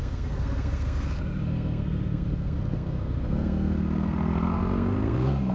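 Motorcycle engine running under way, then revving up with a rising pitch about three and a half seconds in, dipping and rising once more before the sound cuts off suddenly at the end.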